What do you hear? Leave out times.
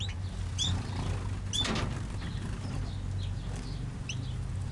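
Small aviary finches giving short, high chirping calls, repeated irregularly throughout, with occasional wing flutters. A steady low rumble runs underneath.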